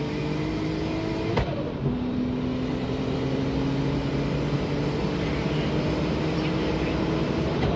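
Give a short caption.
Turbocharged R32 VR6 engine of a 2001 Audi S3 pulling hard at full throttle on low boost, heard from inside the cabin. The revs climb steadily through each gear.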